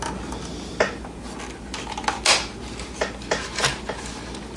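Light clicks and taps from hands handling a small RC truck, with one sharp snap about two and a half seconds in as the truck's cab door is shut.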